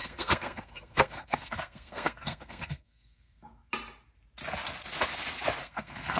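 Cardboard packaging rustling and clicking as a towel ring is unboxed and handled, with a short silent break midway.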